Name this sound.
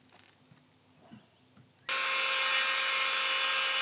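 chainsaw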